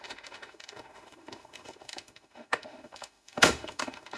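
Manual die-cutting machine being cranked, feeding its cutting plates and a stitched-edge die through with a rapid run of small clicks. A loud clack comes about three and a half seconds in.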